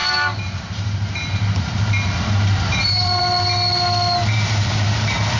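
Norfolk Southern diesel locomotives, an SD60I leading and an SD70M-2 behind, rumbling past close by. The lead unit's horn chord ends a blast about half a second in and sounds another from about three seconds to four and a half.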